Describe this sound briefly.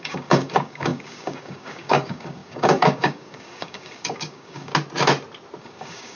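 Clatter of hands fitting a banana-socket bracket to an amplifier's metal chassis.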